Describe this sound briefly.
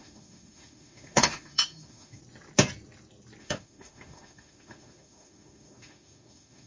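Metal spoon clinking against a stainless steel pot and a bowl while soup is served, with broth splashing and dripping between the clinks.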